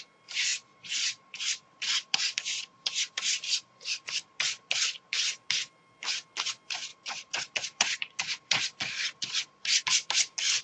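Foam paint applicator scrubbed back and forth over tissue paper on a paper sheet, spreading white paint: quick, soft, rhythmic swishes, about two or three a second.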